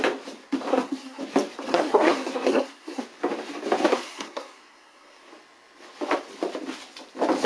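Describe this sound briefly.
Tangled rope hanger being handled and gathered into a cardboard box.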